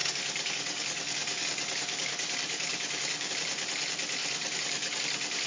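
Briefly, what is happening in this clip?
Teletype ASR 33 printing: a steady, dense clatter of its type mechanism over the hum of its running motor.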